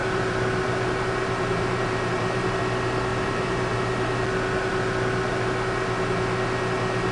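Steady industrial machinery hum over an even hiss, cutting in abruptly at the start and holding level, with several constant tones in it.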